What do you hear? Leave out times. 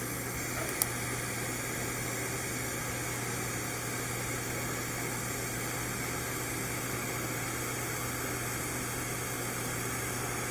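DC TIG (GTAW) welding arc at about 110 amps running a filler pass on 304L stainless pipe, ER308L filler wire fed into the puddle.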